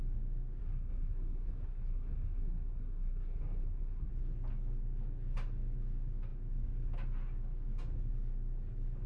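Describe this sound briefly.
GE Spacemaker DSKS333E clothes dryer running, a steady low hum from the motor and turning drum. Over it come irregular sharp clicks and scrapes as a jeans button and zipper catch on the metal drum.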